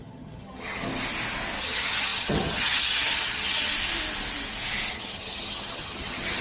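Steam hissing through a coffee machine's steam solenoid valve and its tubing. The hiss starts about a second in and swells louder twice, around three seconds in and again near the end, with a single click about two and a half seconds in.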